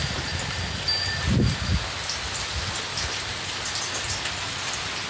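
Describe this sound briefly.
Hail falling with rain.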